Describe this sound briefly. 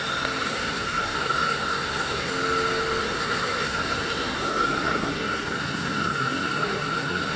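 Semi-rigid dive boat's engine running at speed, a constant whine over the rush of spray and wind along the hull.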